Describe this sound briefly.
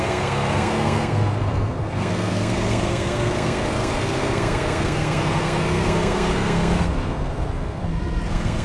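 Hot-rodded 1927 Ford Model T roadster's engine pulling hard.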